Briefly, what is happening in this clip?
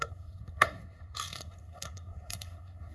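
Hand socket ratchet clicking in short, irregular runs as the bolts of a new neutral safety switch on a 2006 Ford F-150's transmission are tightened.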